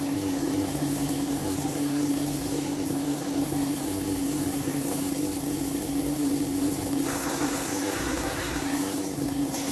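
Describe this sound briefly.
Small air compressor running with a steady hum, under the hiss of a spray gun.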